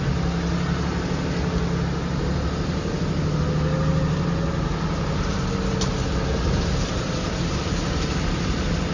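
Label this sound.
car interior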